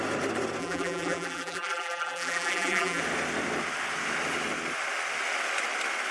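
Motorized hang glider (trike) engine running as the craft rolls along the runway, its revs changing: the pitch rises about two and a half seconds in and the sound turns into a rattly buzz near the end.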